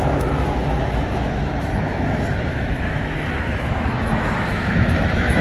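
Steady rumble and hiss of a bicycle ride: wind buffeting the microphone and tyres rolling over the ground, a little louder near the end.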